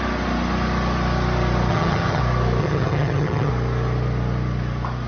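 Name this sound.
engine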